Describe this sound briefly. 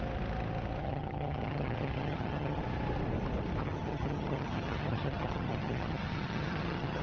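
Go-kart engines running at racing speed, their pitch rising and falling through the corners, under heavy wind noise on the microphone.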